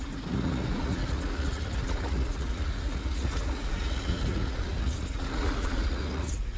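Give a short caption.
Santa Cruz V10 downhill mountain bike descending a hardpacked dirt trail.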